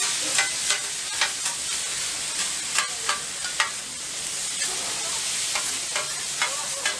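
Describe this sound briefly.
Pork tripe and vegetables sizzling on a hot flat-top griddle.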